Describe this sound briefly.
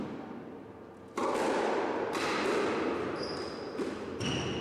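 A squash rally: the ball is struck by racquets and thuds against the court walls, and court shoes squeal briefly on the wooden floor.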